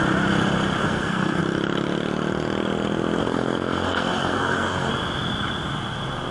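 Motorcycle and scooter engines running in passing street traffic, swelling loudest about one and a half seconds in and then fading, over a steady hiss.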